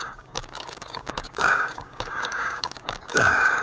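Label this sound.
crow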